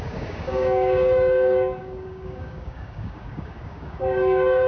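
Metrolink commuter train's horn sounding for a grade crossing: two loud blasts of a multi-tone chord, the first about a second long, the second starting about four seconds in and still sounding.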